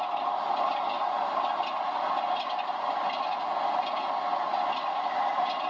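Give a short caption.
00 gauge model train running on the layout's track: a steady mechanical hum with a constant scraping rattle and many small irregular clicks from the wheels.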